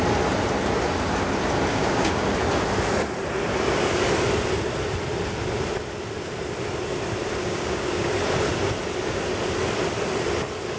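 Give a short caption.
Steady rushing of wind and thrown-up snow along the cab of a Croatian Railways class 1141 electric locomotive running at about 100 km/h through deep snow, with the train's running noise beneath. The level shifts a few times.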